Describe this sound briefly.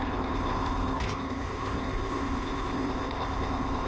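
Tractor engine running steadily at low hand throttle, heard from inside the cab while reversing, with the rotary tiller raised and its PTO stopped.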